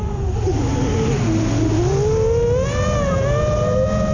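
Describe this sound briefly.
FPV quadcopter's electric motors and propellers whining.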